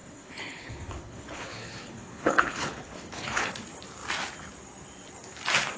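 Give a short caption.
Footsteps on a floor strewn with broken brick and debris, coming as irregular scattered steps.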